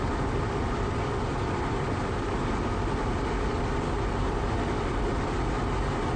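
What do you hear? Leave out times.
A Cessna 172's piston engine and propeller heard from inside the cabin in flight: a loud, steady drone that does not change.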